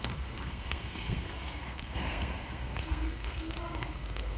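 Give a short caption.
LEGO plastic parts clicking as the hinged joints of a small brick-built model are folded by hand. The clicks are scattered and faint.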